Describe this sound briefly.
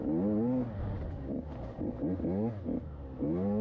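KTM 85 two-stroke dirt bike engine revving up and down as the throttle is opened and closed, its pitch sweeping up and falling back several times.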